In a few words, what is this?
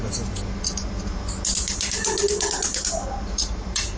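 laser welder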